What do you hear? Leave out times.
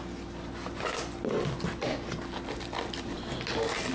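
Trading cards and their foil-wrapped packaging handled on a wooden desk: scattered light taps, clicks and rustles.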